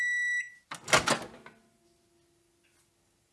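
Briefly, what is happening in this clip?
Microwave oven running with a low hum that winds down as the timer runs out.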